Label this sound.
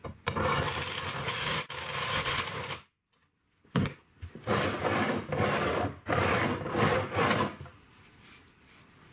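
metal filing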